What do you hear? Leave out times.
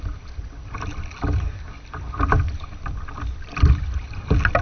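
Lake water lapping and splashing against a plastic paddleboard's hull as it moves, heard as irregular slaps and splashes close to the microphone, over a constant low wind rumble on the microphone.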